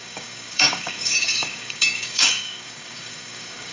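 Two sharp metallic clinks about a second and a half apart, the second louder, each with a short high ring, and light handling sounds between: the metal replica sword knocking against its display stand as it is handled.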